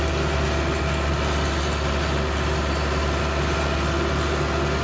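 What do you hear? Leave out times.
Bus engine running steadily under way, heard inside the cab: a constant low hum with road noise, unchanged in level throughout.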